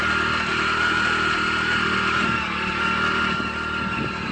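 Motorcycle engine running steadily while riding uphill, with a steady high whine above the engine note.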